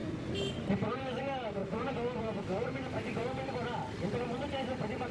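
A man speaking into a handheld microphone, talking continuously without pause.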